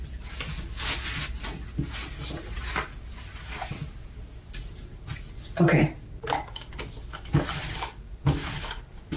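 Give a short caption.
Hands handling and smoothing a polyester t-shirt and a flat piece of cardboard slid inside it: soft, irregular fabric rustles and paper-like scrapes.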